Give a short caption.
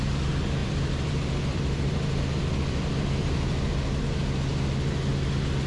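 Robinson R44 Clipper helicopter in flight: its six-cylinder piston engine and rotors make a loud, steady drone with a strong low hum.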